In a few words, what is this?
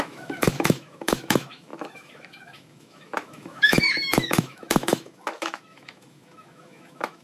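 nail gun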